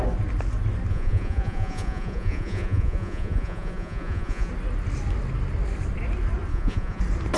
marina, Novigrad, Croatia - drawbridge, squeaks, at night
night ambience at the marina